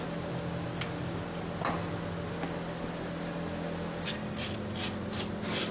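Steady low shop hum with a couple of isolated sharp clicks. Then, from about four seconds in, a quick run of short metallic clicks from a ratchet wrench turning a bolt on the turbocharger plumbing.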